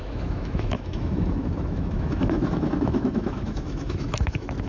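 Heavy rain drumming on a car's roof and windows, heard from inside the cabin as a steady patter, with a few sharp taps scattered through it.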